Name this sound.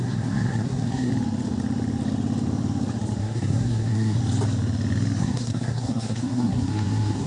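motorcycle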